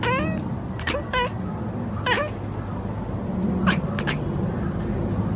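A grey tabby cat making short, chirpy meows, four of them in the first two and a half seconds, each a quick rise and fall in pitch. A few sharp clicks follow about four seconds in, over a steady low hum.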